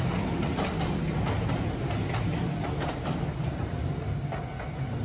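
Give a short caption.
Kintetsu electric commuter trains running past on the tracks, wheels clattering over the rail joints.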